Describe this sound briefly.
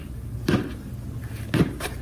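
Basketball bouncing on a concrete driveway and striking the backboard and rim.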